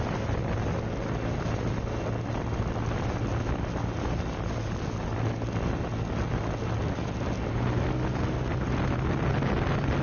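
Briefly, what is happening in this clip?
Motorcycle engine running steadily under the rider as it gathers speed, its pitch gliding up now and then, over a constant rush of wind and road noise.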